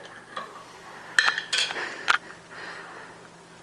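Metal screw lid of a glass jar being twisted off, with three sharp clicks and knocks between about one and a half and two and a half seconds in as the lid comes free and is set down on the stone counter.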